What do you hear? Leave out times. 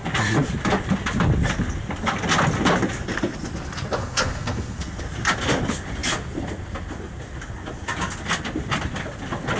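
A trailer-load of pigs grunting and squealing, with many short, sharp calls over a steady low rumble.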